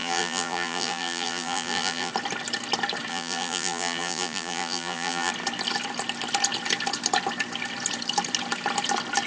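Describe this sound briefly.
Aquarium filter outflow splashing and trickling steadily onto the water, with fine bubbling and a steady hum underneath.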